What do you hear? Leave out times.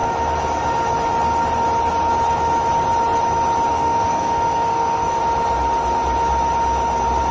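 Aldoosanle CK6150 CNC lathe running.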